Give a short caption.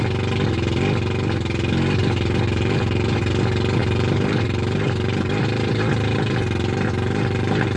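1989 Mercury 100 two-stroke outboard motor running steadily at a fast idle of roughly 1200–1400 RPM, out of the water with a garden hose supplying cooling water.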